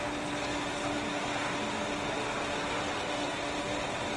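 Steady machine hum of a juice bar's equipment, a constant low tone over an even hiss.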